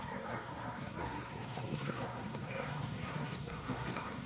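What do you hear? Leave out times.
Dogs playing rough together: scuffling paws and body contact over a steady low hum.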